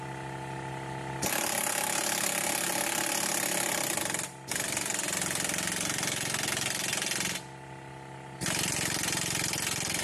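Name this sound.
impact wrench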